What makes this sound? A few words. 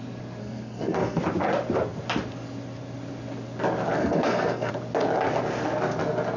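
cat toy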